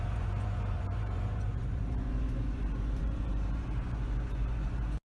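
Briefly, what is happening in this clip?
Branson 5025C compact tractor's diesel engine running steadily at about 1,500 rpm in low range, third gear, pulling an arena drag, heard from the cab.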